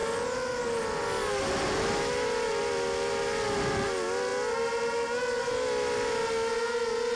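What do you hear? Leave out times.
Brushless motors and propellers of a 230-size FPV racing quadcopter whining as it flies, heard from the onboard camera.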